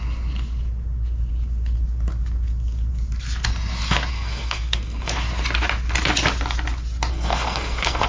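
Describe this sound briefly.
Paper sheets and plastic parts bags crinkling and rustling as they are handled and a glossy brochure is unfolded, in irregular bursts with a couple of quieter stretches, over a steady low hum.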